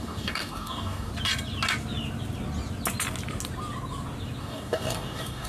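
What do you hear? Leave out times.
Chickens clucking.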